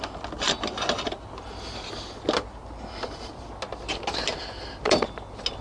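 Scattered metallic clicks and knocks from a manual motorcycle tyre-changing tool and the tyre bead being worked back onto the wheel rim. The loudest knock comes about five seconds in.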